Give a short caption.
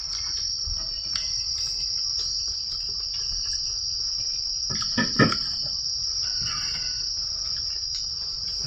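Steady high-pitched insect chorus droning without a break, with a few soft clicks and wet handling sounds from someone eating by hand out of a metal bowl.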